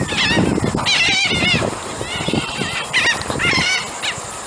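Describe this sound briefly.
A large flock of gulls overhead, calling without pause: many overlapping squawks and cries.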